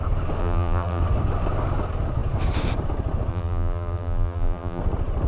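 Motorcycle engine running as the bike is ridden over a rough, broken road, with a steady low rumble and road and wind noise. There is a short burst of noise a little before the middle.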